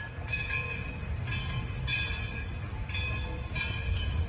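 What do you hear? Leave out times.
Train moving on track.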